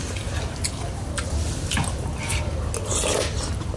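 People eating soupy bamboo-shoot curry with spoons: chewing and slurping with small scattered clicks, and one louder noise a little after three seconds in.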